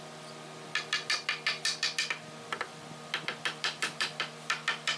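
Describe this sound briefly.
Wooden mallet knocking on a red hardwood door frame, driving its mortise-and-tenon joints home.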